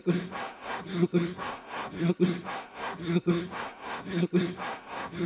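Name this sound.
blowing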